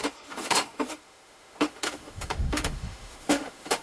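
Metal clanking and knocking as a grill rack is shifted inside a Weber Go Anywhere gas grill and set one level lower, about seven sharp knocks with a low thud a little past halfway.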